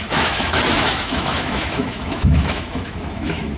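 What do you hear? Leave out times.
Grocery-unpacking noises at a kitchen counter: plastic bags rustling and items knocking and clicking as they are handled.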